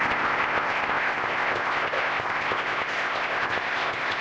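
Steady, sustained applause from an audience, with the dancers on stage clapping along.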